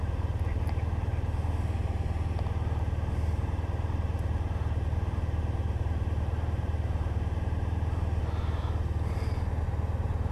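Motorcycle engine running steadily under way, heard from the rider's own bike, with a constant low hum and road and wind noise.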